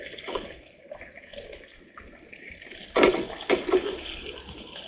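Hot dogs cooking in a little water in a nonstick pan on a portable butane gas stove. The sound grows louder for a couple of seconds about three seconds in.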